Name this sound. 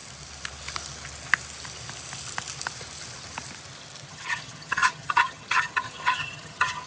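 frying pan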